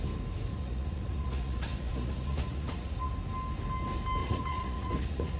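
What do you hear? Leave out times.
Narrow-gauge Alishan Forest Railway passenger train running slowly, heard on board.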